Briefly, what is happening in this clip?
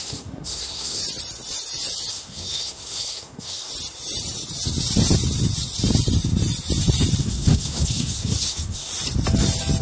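Wind-up spring motor of a Zoids Wild Dilofos plastic model running: a steady whirring hiss from its gearbox, with uneven clatter of plastic legs on the table.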